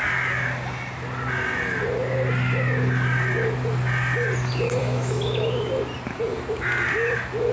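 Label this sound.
bird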